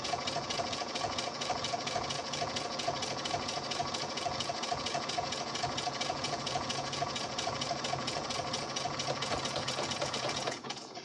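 Sewing machine stitching a one-step automatic buttonhole with a fast, even run of needle strokes. Near the end it slows to a few separate stitches and stops automatically, which is the buttonhole cycle completing.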